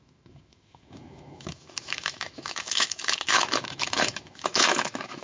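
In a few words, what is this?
card pack wrapper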